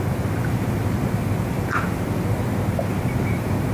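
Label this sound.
room tone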